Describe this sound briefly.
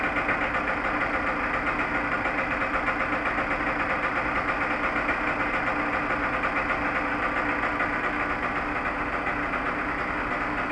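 Honda CR125 single-cylinder two-stroke engine running at idle after a top-end rebuild with a new piston.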